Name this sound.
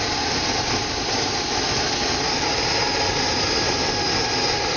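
jet engine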